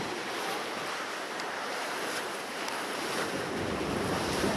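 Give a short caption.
Wind buffeting the microphone over a steady rush of river water.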